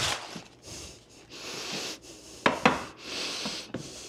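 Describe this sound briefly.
Hardwood flooring being installed: sharp knocks of a mallet on the flooring nailer and on wooden planks as they are fastened and tapped into place.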